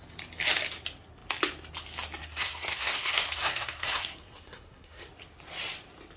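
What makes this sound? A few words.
plastic bag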